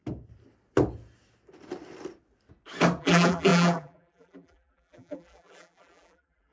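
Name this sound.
cordless drill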